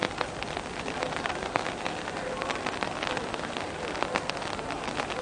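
Steady rain falling, a constant hiss dotted with many sharp little drop ticks.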